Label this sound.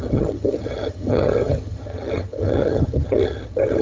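breathing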